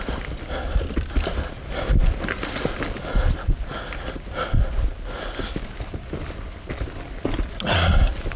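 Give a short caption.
Mountain bike riding fast down a leaf-covered dirt singletrack: tyres rolling over leaves and dirt.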